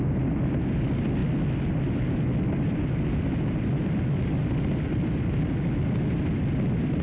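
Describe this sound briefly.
Jet airliner's engines and wheels making a loud, steady rumble during the roll along the runway, heard from inside the cabin.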